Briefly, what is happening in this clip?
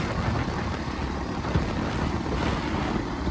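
Dirt bike engines running and revving as riders pass along a trail, the engine note swelling and falling away a couple of times, with wind noise on the microphone.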